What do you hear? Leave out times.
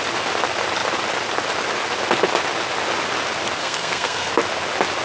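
Steady rain hiss with scattered sharp drop taps close to the microphone.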